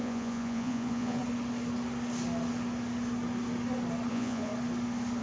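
A steady low machine hum, with the soft swishing of a chalkboard eraser wiping chalk off the board.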